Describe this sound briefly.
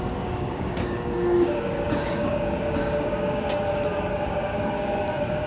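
E233-series electric train motor car heard from inside while running: its VVVF inverter whine falls slowly in pitch over steady running noise and scattered clicks as the train slows for a station.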